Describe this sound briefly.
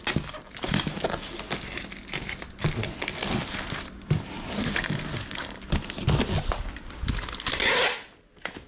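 Packing tape pulled off the roll in about ten loud ripping strips, short and long, with pauses and handling noise between, as a cardboard shipping box is taped shut.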